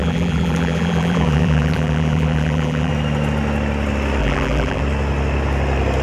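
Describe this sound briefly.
Armoured military vehicle engine running.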